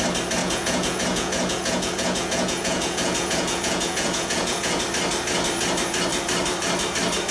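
Air-driven liquid pump cycling rapidly as it pumps water into a pipe sample under burst test, a fast, even knocking of its strokes over a steady low hum.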